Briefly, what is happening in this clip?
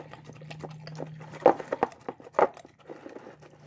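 A dog eating boiled rice and egg from a bowl: wet chewing, lip-smacking and licking in uneven bursts of quick clicks.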